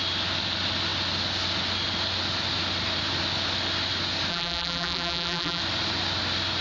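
Fire engine's engine running steadily at a fire scene, driving its pump to supply the hose lines: a loud, unbroken mechanical drone with a steady low hum and an even hiss over it.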